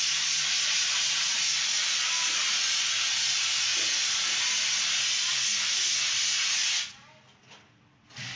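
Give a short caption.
Compressed-air spray gun hissing steadily as it sprays chrome coating solution onto a glass goblet.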